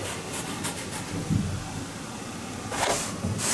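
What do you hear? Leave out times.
Cloth rustling and rubbing against a tatami mat in scattered soft strokes.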